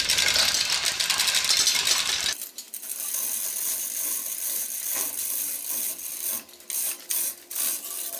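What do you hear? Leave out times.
Manual chain hoist lowering a heavy cast-iron rotary table: the hand chain rattles and clicks through the hoist in a steady metallic clatter with short pauses.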